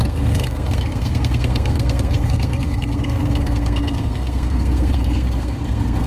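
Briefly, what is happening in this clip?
Royal Enfield Bullet's single-cylinder engine idling steadily, with the bike in gear so that the rear wheel and chain turn.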